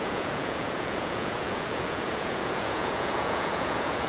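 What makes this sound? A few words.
ambient noise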